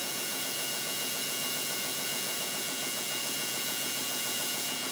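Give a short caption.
Stuart Twin Victoria twin-cylinder mill engine running on live steam: a steady hiss of steam with a fast, even exhaust beat.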